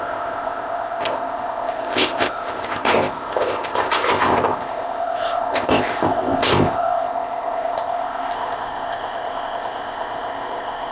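Metal clinks and knocks as tooling is lifted off and fitted back onto a metal lathe's toolpost, clustered between about one and a half and six and a half seconds in. A steady hum runs underneath.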